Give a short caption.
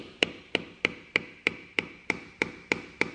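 A hammer tapping a screwdriver wedged between a Kubota B5100 cylinder bore and its worn sleeve.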